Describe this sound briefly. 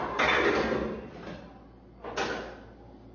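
Things being moved around inside an open refrigerator: containers and shelf items sliding and knocking in three bursts of rummaging.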